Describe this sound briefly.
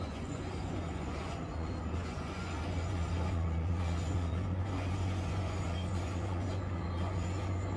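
Crawler bulldozer's diesel engine running steadily under load, with a high metallic squeal from its steel tracks as it moves.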